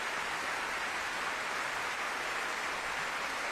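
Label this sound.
audience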